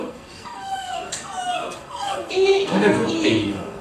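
A small terrier whining in a run of high-pitched, falling whimpers.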